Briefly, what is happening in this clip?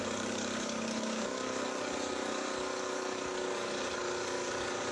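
Cordless impact driver running continuously as it drives a 1/4-20 brass threaded insert into a wooden slab table top.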